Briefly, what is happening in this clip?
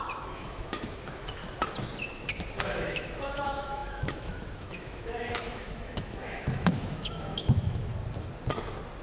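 Badminton rally.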